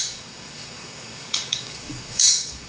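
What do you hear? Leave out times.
Custom folding knife with a bearing pivot, freshly reassembled with oiled detent, being flipped open and snapped shut: four sharp metallic clicks as the blade locks and closes.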